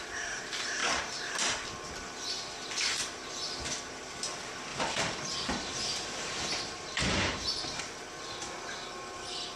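Light clicks and knocks as someone gets into a Corvette convertible, then the car door shut with one loud thud about seven seconds in.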